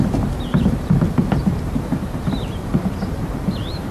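Footsteps of several people walking away across a hard floor: irregular knocks, busiest in the first second and a half, then thinning out.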